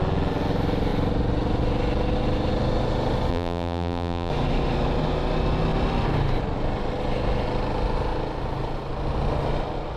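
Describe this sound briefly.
Motorcycle engine accelerating.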